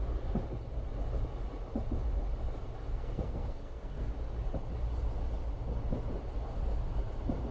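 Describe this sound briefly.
Old Indian Railways sleeper-class coach running along the track: a steady low rumble of wheels on rails with scattered clicks from the wheels passing rail joints.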